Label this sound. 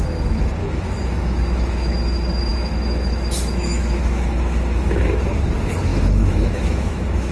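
bus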